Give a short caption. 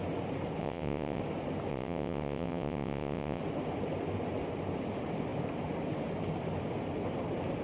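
Small stream cascade rushing steadily over rocks, an unbroken even roar of water.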